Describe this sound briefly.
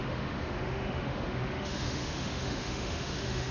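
Paint spray gun hissing with compressed air as a candy coat is sprayed onto a body panel, over the continuous low rush of the spray booth's ventilation fans.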